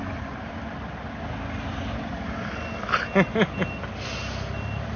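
Scania S650's 16-litre V8 diesel idling steadily, with a reversing beeper starting a little past halfway and sounding about twice a second. A brief pitched sound about three seconds in.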